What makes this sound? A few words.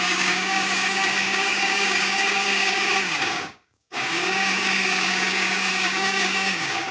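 mixer grinder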